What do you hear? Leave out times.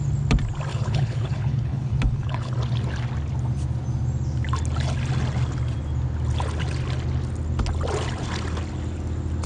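Paddle strokes in river water.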